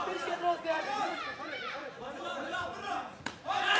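Several people's voices talking and shouting over one another, with one sharp knock about three and a half seconds in.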